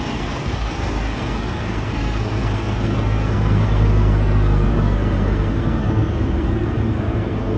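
Street noise with a motor vehicle engine running, a low hum that grows a little louder midway and then eases off.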